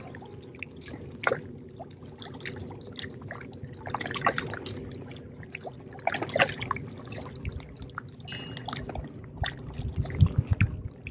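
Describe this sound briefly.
Seawater lapping and trickling among flat shoreline rocks in calm shallows, with irregular small splashes and drips.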